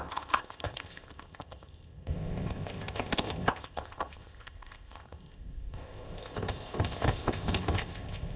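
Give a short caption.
A car's tyre rolling slowly over food and packaging and crushing it, with crackling and snapping, while the engine runs with a steady low hum.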